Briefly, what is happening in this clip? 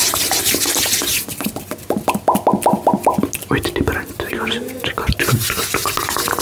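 Fast ASMR hand sounds close to the microphone: hands and fingers rubbing, tapping and clicking in quick runs, mixed with whispered mouth sounds.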